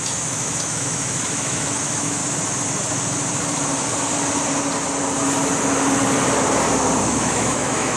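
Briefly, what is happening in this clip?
Steady outdoor background.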